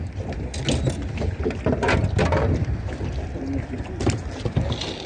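Scattered knocks and clatter of things being handled against an aluminium boat's hull, over a steady low rumble of wind and water.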